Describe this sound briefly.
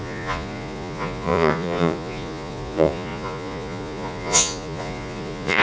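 Scattered small clicks and taps of a motherboard's CMOS coin-cell battery being swapped in its holder.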